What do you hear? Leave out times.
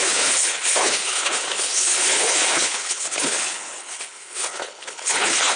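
Packing tape being slit and torn off a cardboard box, with scraping and rustling of the box being handled.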